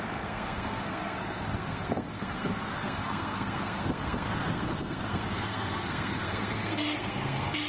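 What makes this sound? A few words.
truck convoy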